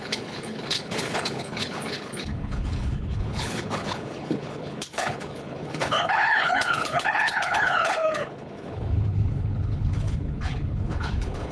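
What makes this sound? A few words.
rooster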